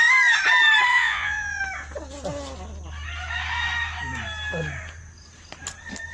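Rooster crowing loudly, then crowing again more softly a couple of seconds later, with lower calls in between.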